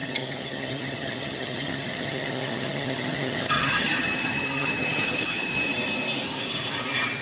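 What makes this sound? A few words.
table saw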